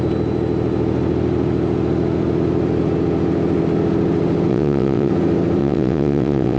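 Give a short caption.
Cab interior sound of a 1984 Peterbilt cabover's Caterpillar 3406B diesel pulling steadily at highway speed.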